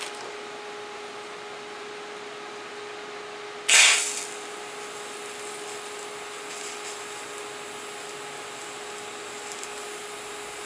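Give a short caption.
TIG welder striking an arc on 1 mm sheet steel.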